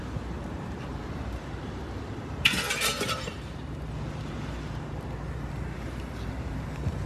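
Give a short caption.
Junk dumped from a truck onto a concrete yard.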